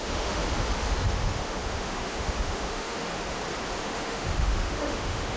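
Fast-flowing river water rushing steadily, an even noise with a low, uneven rumble beneath it.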